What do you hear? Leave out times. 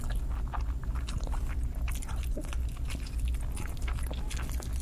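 Close-miked mouth sounds of a person eating biryani rice and curried chicken by hand: wet chewing, biting and lip-smacking with many quick sharp clicks, over a steady low hum.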